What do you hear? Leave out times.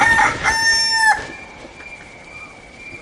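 A string of short animal sound clips: a frog croaking a few times.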